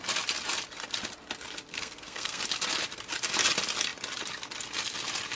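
Thin clear plastic bag crinkling and rustling continuously as a plastic model-kit parts tree is handled and pulled out of it.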